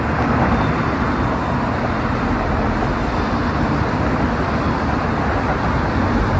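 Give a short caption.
Busy road traffic: a steady wash of engine and tyre noise from many vehicles.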